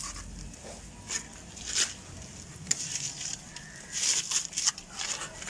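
Crumbly sand-and-gravel chunks crushed by hand and dropping into a basin of water: scattered crunchy, gritty crackles and sharp clicks over a dry sprinkling hiss of falling grains.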